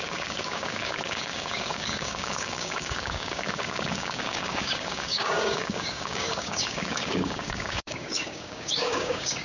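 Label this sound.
cooking wok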